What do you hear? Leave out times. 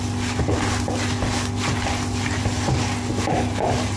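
Gloved hand creaming soft margarine and sugar in a mixing bowl: a wet squishing and rustle of the plastic glove, broken by short sharp squelches as the mixture is pressed and slapped.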